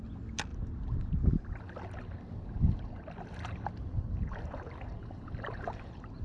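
Small waves lapping and sloshing in shallow sea water, with a rough low rumble of wind on the microphone and a few light clicks.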